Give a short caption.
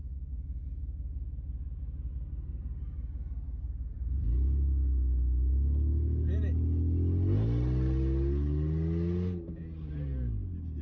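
Minivan engine heard from inside the cabin: a steady low rumble while driving.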